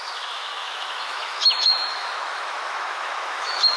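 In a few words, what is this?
bird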